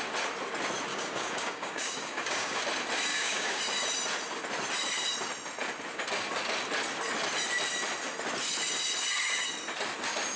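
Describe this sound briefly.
Stainless-steel passenger cars of a departing train rolling past, wheels clacking over rail joints and switches. A high-pitched wheel squeal comes and goes as they take the curving track.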